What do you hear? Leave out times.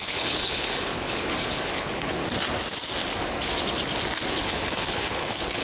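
Sunflower seeds poured from a metal cup into a hand, rattling and pattering in short bursts.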